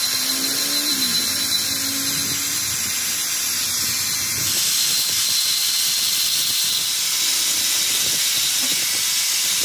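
Handheld angle grinder running, its abrasive disc grinding a notch into the rim of a small metal camshaft bush held against it by hand: a steady high hiss that gets louder and brighter about four and a half seconds in as the disc bites harder, with a thin very high whine from then on.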